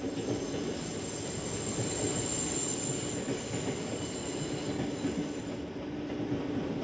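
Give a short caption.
Electric commuter train running along the track, heard from inside the car: steady rumble and irregular clatter of the wheels over rail joints under a steady hum.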